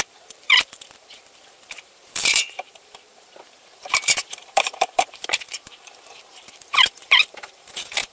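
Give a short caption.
Scattered small clicks, snips and rustles as thin hookup wires and small hand tools such as pliers are handled on a workbench. The sounds are short and irregular, with quiet gaps between them.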